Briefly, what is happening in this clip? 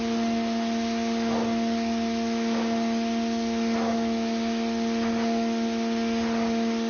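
Pressure washer running steadily: the motor and pump hum at a constant pitch under the hiss of the high-pressure water jet blasting black algae off concrete.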